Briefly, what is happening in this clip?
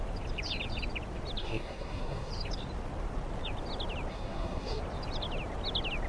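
Small songbirds calling throughout: many short, high chirps, often in quick clusters, over a steady low background rush.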